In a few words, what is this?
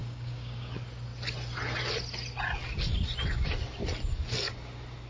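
pet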